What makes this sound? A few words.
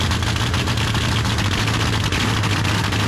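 car engine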